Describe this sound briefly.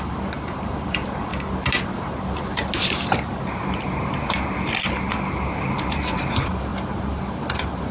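Scattered small clicks and taps of plastic model parts and hobby tools being handled.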